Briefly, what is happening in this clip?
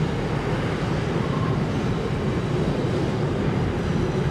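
CN freight train of grain covered hoppers rolling steadily over a steel railway bridge.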